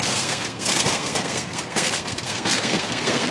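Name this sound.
aluminium foil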